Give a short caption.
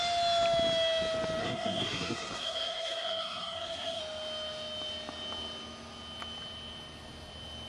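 Electric ducted fan of an F-5E model jet, a Wicked 4800 motor with the stock fan on a 3S lipo, whining steadily in flight.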